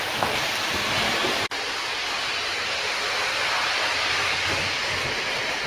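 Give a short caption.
Model trains running on the layout's track: a steady whirring rattle of wheels on the rails.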